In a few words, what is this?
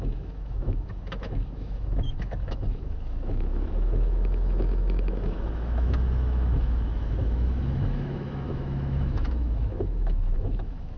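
vehicle engine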